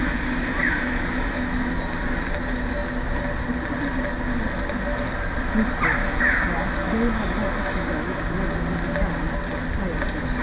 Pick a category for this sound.
Soundscapes > Nature